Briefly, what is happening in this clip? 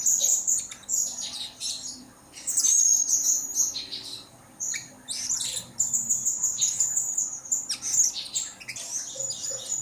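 Blue-crowned hanging parrot (serindit) chirping in rapid runs of thin, high-pitched calls.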